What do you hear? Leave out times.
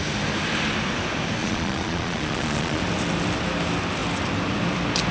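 Steady low rumble of outdoor city background noise.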